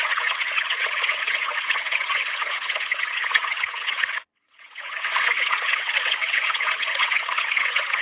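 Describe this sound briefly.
Steady trickling, running-water sound.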